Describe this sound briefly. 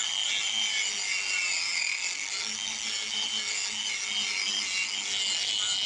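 Small handheld power sander running with a sanding disc on a wet plastic headlight lens: wet sanding. The whine is steady, with its pitch wavering up and down.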